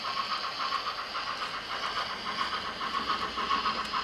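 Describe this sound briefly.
Hornby DCC sound decoder in a model GWR Castle-class steam locomotive playing steady, rapid steam chuffs through its small onboard speaker as the model runs with its coaches, with little bass.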